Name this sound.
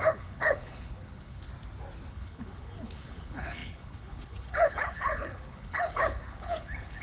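dog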